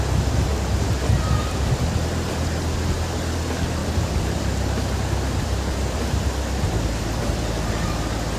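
Steady rushing noise of a flowing river.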